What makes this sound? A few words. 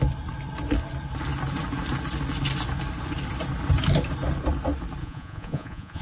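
boiling water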